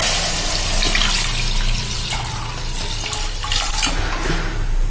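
Thin coconut milk poured from a steel bowl into a pressure cooker pan, a splashing pour whose hiss fades over the first second or so, then thinning to drips and small splashes near the end.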